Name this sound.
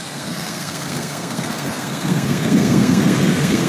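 helicopter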